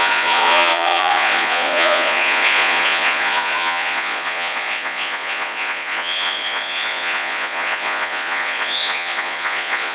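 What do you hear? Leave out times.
A small group clapping steadily.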